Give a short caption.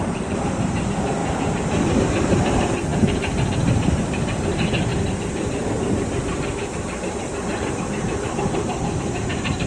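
Coastal cargo ship under way, its diesel engine a steady low rumble under a continuous hiss of wind and water.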